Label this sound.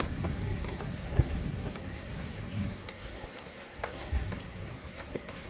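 rain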